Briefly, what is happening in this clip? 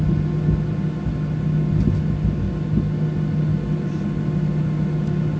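Boeing 737-800 cabin noise while taxiing: the CFM56 jet engines at idle make a steady low hum with a strong droning tone, heard from inside the cabin.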